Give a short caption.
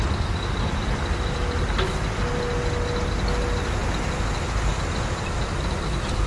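Heavy diesel engines of an excavator and Shacman dump trucks running steadily at a low rumble while the excavator loads gravel into a truck.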